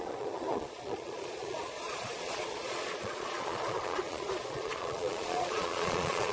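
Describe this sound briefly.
Heavy storm surf breaking and churning around waist-deep bathers.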